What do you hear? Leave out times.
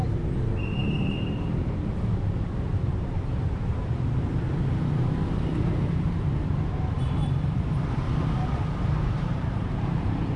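Street traffic: a steady low rumble of passing vehicles.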